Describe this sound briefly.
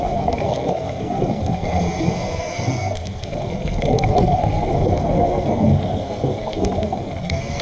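Scuba diver's regulator breathing underwater.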